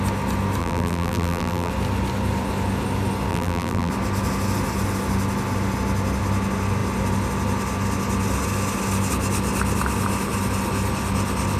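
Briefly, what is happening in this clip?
Colored pencil rubbing on paper as it shades, over a steady hum.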